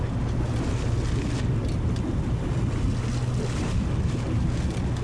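Commercial fishing boat's engine running steadily with a low hum, over a hiss of wind and sea.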